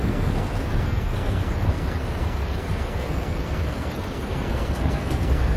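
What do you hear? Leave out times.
Steady hiss of heavy rain.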